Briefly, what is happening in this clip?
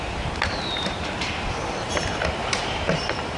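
Footsteps on old wooden floorboards strewn with broken glass and debris: scattered ticks and crunches as the walker moves.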